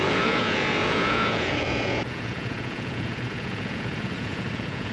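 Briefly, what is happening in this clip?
Motorcycle engine running under way.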